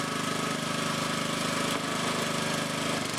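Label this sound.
log splitter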